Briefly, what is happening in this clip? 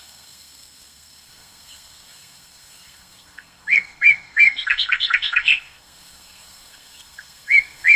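A fantail singing.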